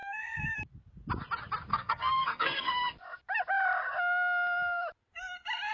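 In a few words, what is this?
rooster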